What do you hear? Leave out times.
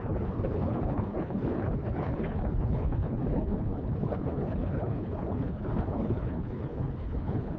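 Kia K3 driving at road speed: steady, loud tyre and road noise with wind rushing over the microphone, no engine note standing out.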